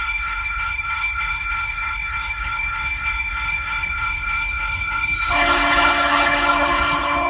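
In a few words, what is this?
train horn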